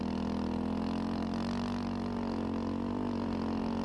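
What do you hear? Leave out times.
Engine of a small ridden off-road vehicle running steadily at speed. Its pitch dips and recovers several times as the throttle is eased and reopened.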